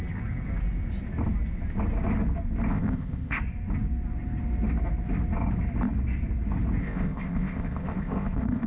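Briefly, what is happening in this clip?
Busy downtown street noise: a steady low rumble of traffic.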